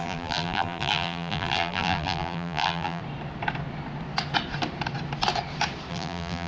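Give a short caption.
Irregular clicks and knocks of hard plastic and metal parts as the ball roller head of a roller slimming machine's handle is handled and separated from its plastic housing, over a steady low hum.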